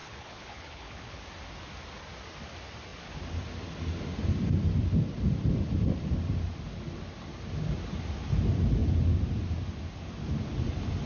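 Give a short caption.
Steady rain falling.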